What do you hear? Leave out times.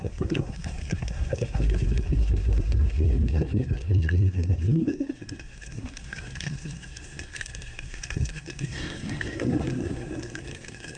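Underwater sound from a diver's camera.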